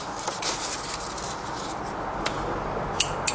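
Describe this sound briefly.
Toyota automatic transmission solenoid clicking as battery leads are tapped on and off its terminals.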